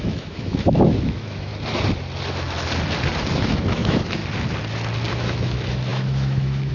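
Black plastic trash bag rustling and crinkling close to the microphone, busiest in the middle, with a low steady hum underneath in the second half.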